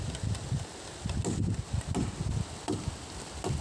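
Four sharp knocks, evenly spaced about three-quarters of a second apart, over a low rumbling.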